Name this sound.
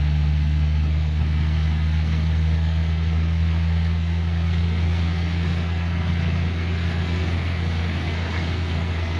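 car engine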